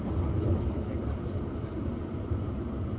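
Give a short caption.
Interior of a London Underground District line train running at speed: steady rumble of wheels on rail.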